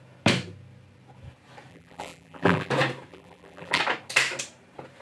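A few brief, separate clicks and knocks from handling a plastic action figure and its packaging, the sharpest about half a second in.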